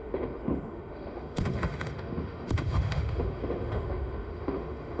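Aerial fireworks shells bursting: two loud sharp bangs a little over a second apart near the middle, among several fainter booms, with a low rumble trailing after them.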